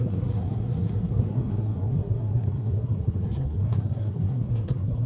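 Steady low background rumble, with a few faint clicks as the clock radio's circuit board and plastic case parts are handled.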